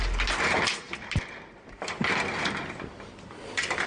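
Security screen door rattling and clicking as its handle is worked and the door is pulled: the door is stuck and won't open. It comes in two noisy spells of rattling with a sharp click near the end of the first.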